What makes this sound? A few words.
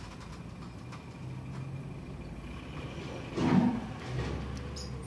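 vehicle engine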